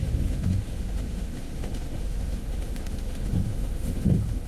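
Thunder from a tropical thunderstorm rumbling low and unevenly, with a short thump about four seconds in.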